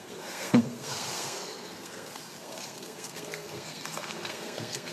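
French bulldog licking and gnawing at a corn cob, with soft wet mouth sounds and small irregular clicks. One short, louder sound comes about a second in.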